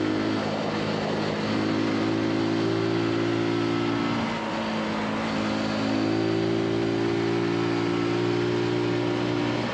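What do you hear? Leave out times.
Zontes G155 motorcycle's single-cylinder four-stroke engine running under load at fairly steady revs.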